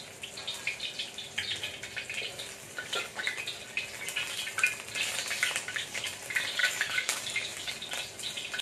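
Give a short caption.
Battered enoki mushrooms deep-frying in oil in a stainless steel wok: a steady crackling sizzle full of small pops, with a few sharper clicks along the way.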